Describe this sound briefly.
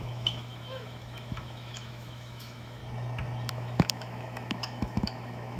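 Steady low hum of aquarium equipment such as a pump or filter.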